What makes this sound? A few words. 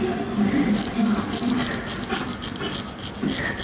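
nail file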